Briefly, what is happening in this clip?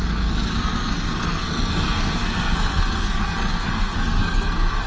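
Kart engine on track.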